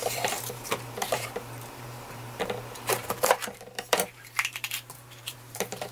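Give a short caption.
Chef's knife cutting a green bell pepper on a plastic cutting board: irregular, sharp knife taps and clacks against the board.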